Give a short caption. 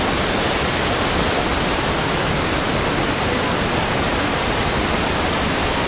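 Steady rush of falling water from the Iguazu Falls' cascades, an even noise that holds constant throughout.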